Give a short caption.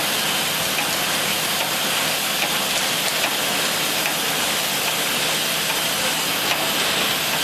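Envelope window patching machine running at a steady pace, giving an even, high-pitched hiss-like mechanical noise with faint ticks and no change in speed.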